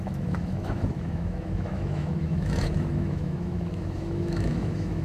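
Engine of a lifted, solid-axle-swapped 2002 Nissan Frontier running steadily as the truck crawls slowly over rocks, with a brief crunch about two and a half seconds in and again near the end.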